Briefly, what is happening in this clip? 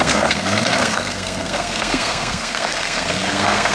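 Jeep Wrangler Unlimited engine running as it crawls through mud and a muddy water hole, with water sloshing around the tyres. The sound changes abruptly a few times.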